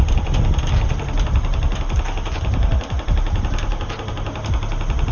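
Airsoft guns firing, many irregular sharp snaps and clicks over a heavy, uneven low rumble on the microphone.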